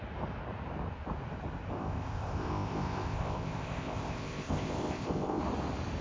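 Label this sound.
wind and traffic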